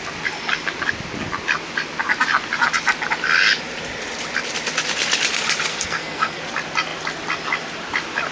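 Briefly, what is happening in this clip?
Ducks quacking: many short quacks in quick runs.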